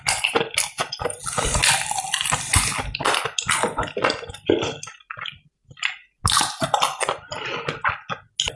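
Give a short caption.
Close-miked chewing of breaded fried cheese.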